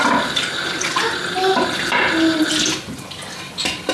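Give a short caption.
Kitchen tap running into a sink while dishes and a wooden cutting board are washed.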